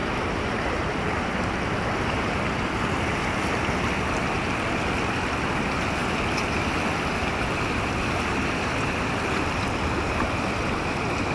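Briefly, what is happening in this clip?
Steady rush of water flowing past rocks along the shore, an even hiss without a break.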